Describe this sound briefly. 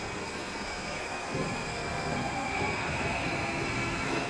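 Gantry crane hoisting a heavy steel load.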